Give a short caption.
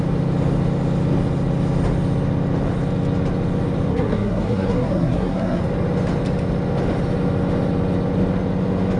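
A diesel railcar running along the line, heard from inside the carriage: a steady engine drone over rumbling wheels on the rails.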